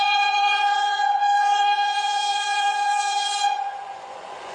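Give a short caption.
EN61 electric multiple unit approaching: its rumble grows.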